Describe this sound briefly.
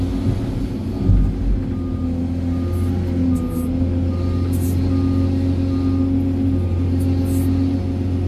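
Hydraulic excavator's diesel engine running steadily under digging load, heard from inside the cab as the bucket works into earth and rock.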